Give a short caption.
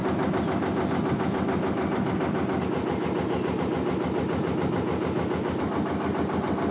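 Narrowboat's inboard engine running steadily while cruising, with an even, low beat.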